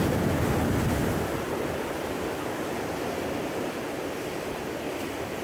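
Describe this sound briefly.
Ocean surf breaking over and washing around rocks below a cliff: a continuous rushing wash.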